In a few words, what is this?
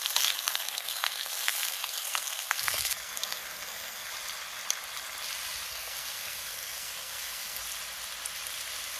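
frying food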